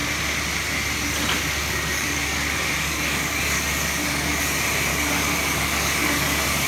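Steady hum and hiss of factory machinery, with a low whine that keeps switching on and off.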